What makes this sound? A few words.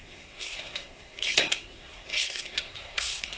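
ratchet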